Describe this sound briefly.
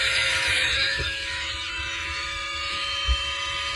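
Cordless electric hair clippers running with a steady buzz, shaving a head down to the scalp.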